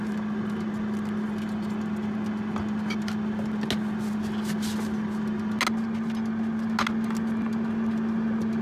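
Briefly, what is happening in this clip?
Food containers and their lids being handled: scattered sharp clicks and clacks as lids are pressed on and containers are set down, with a spoon working through sauce. A steady low appliance hum runs underneath.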